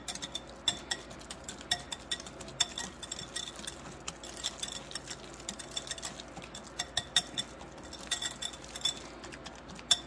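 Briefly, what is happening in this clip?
Wire whisk clinking and scraping against a glass mixing bowl as it mashes and mixes avocado, in quick irregular strokes.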